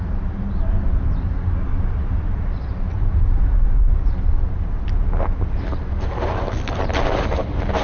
Marine Parade, Folkestone, Regno Unito - GG Folkestone beach1-AKDolven Bell-190524-h15-10
Folkestone, UK, 24 May 2019, ~15:00